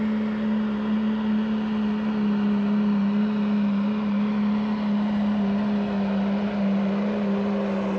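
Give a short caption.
A diesel Dodge Ram pulling truck runs hard under load dragging a weight-transfer sled.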